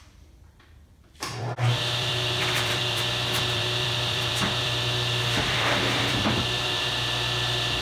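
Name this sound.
table saw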